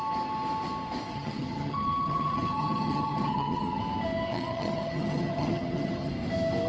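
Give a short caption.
Freight train of flat and container wagons rolling past at close range, a steady rumble of wheels on rail.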